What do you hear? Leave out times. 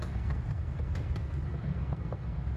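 Ride-on miniature railway train running on its track, with a steady low rumble and repeated sharp clicks from the wheels on the rails.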